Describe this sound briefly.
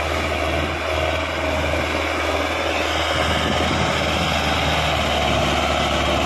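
Sonalika Tiger tractor's diesel engine running steadily under the heavy load of a fully loaded soil trolley.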